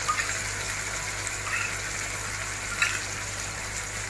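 Butternut squash cubes cooking in a pan with a steady faint sizzling hiss, as coconut cream is spooned in, with three light taps of the spoon against the pan.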